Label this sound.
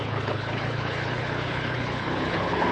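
vehicle engine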